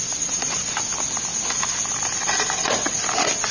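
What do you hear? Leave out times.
Plastic accessory case being handled and its clear lid closed.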